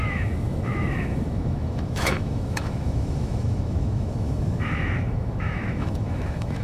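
A crow cawing: three short caws in a row near the start and three more about four and a half seconds in, over a low steady rumble. A sharp click about two seconds in.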